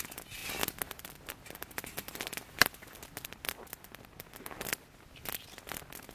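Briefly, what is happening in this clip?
Wood campfire crackling with irregular sharp pops and snaps.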